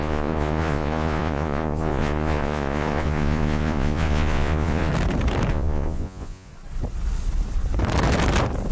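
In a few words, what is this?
wind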